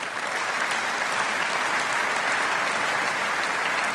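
A large assembly applauding, many hands clapping together; the applause builds in the first moments and then holds steady.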